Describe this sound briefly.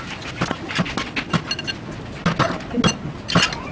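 Cleaver chopping small green fruits on a wooden chopping board: a run of irregular sharp knocks.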